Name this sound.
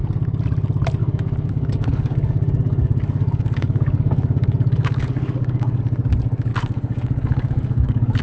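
boat engine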